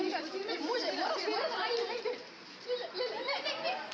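Young women's voices talking at close range, fairly high-pitched, with a brief pause about three seconds in.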